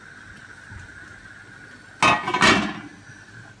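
A plate being handled, with two sharp clinks about half a second apart a little past halfway.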